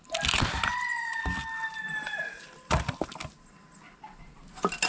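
Sharp knocks of an axe chopping dry branches: one about half a second in, another near three seconds, and a few more near the end. Between the first two, a rooster crows once, a long call lasting about a second and a half.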